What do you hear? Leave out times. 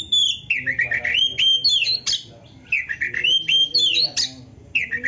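Oriental magpie-robin (kacer) singing loudly: a fast, varied run of short whistled phrases, rising and falling sweeps and chattering notes with brief pauses between them, packed with imitated phrases of other birds.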